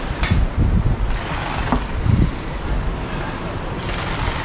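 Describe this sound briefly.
Steady wind rumble on the microphone.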